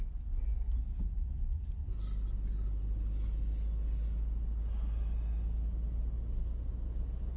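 Steady low road and engine rumble heard inside the cabin of a Renault van driving at speed on a motorway.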